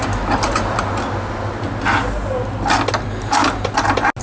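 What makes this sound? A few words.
tool handling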